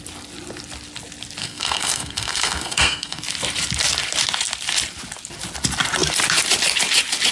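Food packaging being crinkled and handled, in spells of crackly rustling with a sharp click about two and a half seconds in.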